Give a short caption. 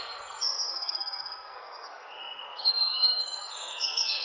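Songbirds singing in the hedgerows, one trilled phrase after another, over a steady background hiss.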